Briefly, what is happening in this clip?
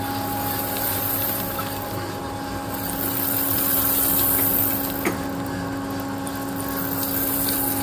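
Small coffee roasting machine running.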